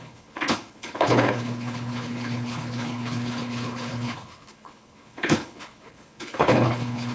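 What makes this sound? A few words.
sewing machine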